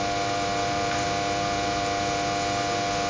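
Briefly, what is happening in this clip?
Steady electrical mains hum: several held tones over faint room tone, unchanging throughout.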